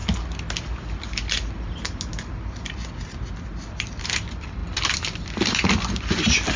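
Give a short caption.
Handling stickers peeled from their backing and pressed by hand onto a cardboard box wrapped in plastic stretch film.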